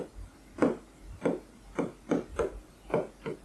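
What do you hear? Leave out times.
Pen strokes on an interactive display board.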